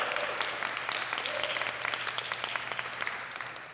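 A crowd applauding with many hands clapping, fading out near the end.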